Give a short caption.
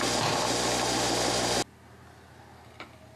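Coffee machine brewing: a steady pump hum with coffee pouring into a cup.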